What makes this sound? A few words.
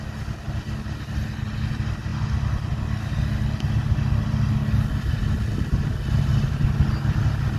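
tractor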